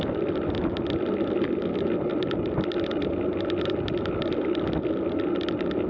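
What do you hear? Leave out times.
Riding noise of a road bike climbing slowly on rough asphalt: a steady rumble of tyres and wind, with constant small clicks and rattles.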